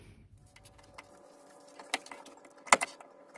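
Paper being handled, then a desk stapler clicking sharply through the fold of a small paper booklet: a few clicks, the two loudest about three seconds in and half a second apart.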